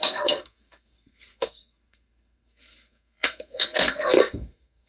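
A utensil knocking and scraping against a blender jar and a glass bowl as thick ground urad dal batter is scooped out. There are a few knocks at the start, a single one about one and a half seconds in, and a busier run of scrapes and clinks around four seconds in.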